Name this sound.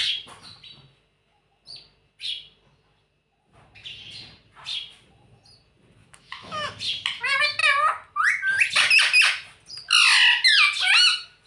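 parakeet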